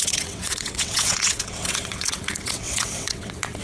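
A crinkly yellow blind-bag wrapper being crumpled and torn open by hand: irregular crackling and rustling.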